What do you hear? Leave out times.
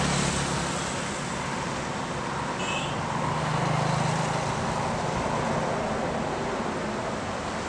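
Road traffic passing on a highway: motorcycles, cars and trucks going by, the tyre and engine noise swelling and easing as each passes.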